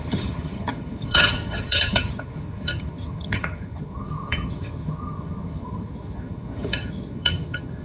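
Wooden chopstick knocking and clinking against a bowl: two sharp knocks about a second in, then scattered lighter taps as it pokes around inside.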